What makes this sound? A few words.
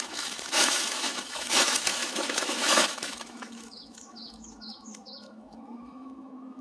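footsteps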